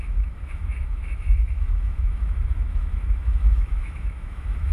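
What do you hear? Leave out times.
Wind buffeting the microphone of a camera carried by a skier moving downhill, a gusting low rumble, over the hiss of skis sliding on packed snow that swells now and then.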